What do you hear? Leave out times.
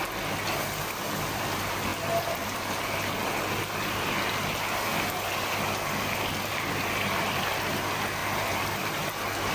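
Steady rain falling on a garden and a swimming pool, drops hitting the pool water and the ground in an even, unbroken patter.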